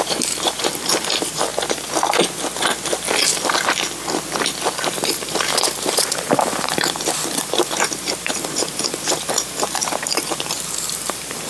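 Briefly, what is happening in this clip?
Close-miked eating: a person chewing with frequent sharp crunches and wet mouth clicks.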